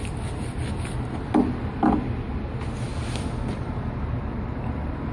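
Handling noise from a wet smartphone being wiped dry with a towel: two short knocks about half a second apart, about one and a half seconds in, over a steady low background hum.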